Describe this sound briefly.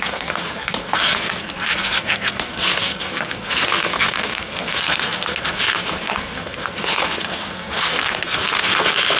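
A paper vacuum dust bag crinkling and rustling as it is handled and fitted inside the cloth outer bag of a Hoover Decade 80 upright vacuum, with the outer bag's zipper being run.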